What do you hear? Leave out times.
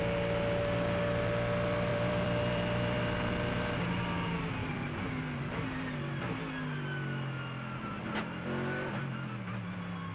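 Mercedes-AMG GT3's naturally aspirated V8 heard onboard at full throttle.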